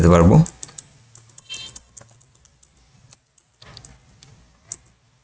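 A man says one word at the start, then a few faint, scattered keystrokes on a computer keyboard as a short word is typed.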